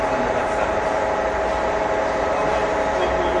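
NC Energy C6266/Y universal engine lathe running, its headstock and feed gearing giving a steady gear whine with several steady tones.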